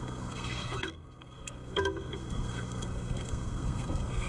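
Small 6 hp outboard motor running steadily at trolling speed, with wind and water noise around it. About a second in the sound drops away briefly, and a few sharp clicks and knocks come through.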